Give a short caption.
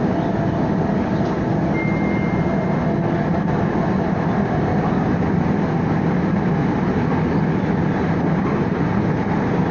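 c2c Class 357 electric multiple unit running, heard from on board as a steady rumble.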